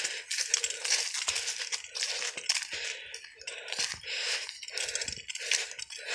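Footsteps crunching on dry fallen leaves and dry grass at a walking pace, about two steps a second.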